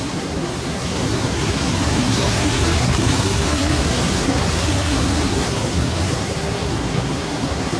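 Ocean surf breaking against a rocky shore: a steady wash of rushing water that swells as a wave crashes, loudest about three seconds in, then eases back.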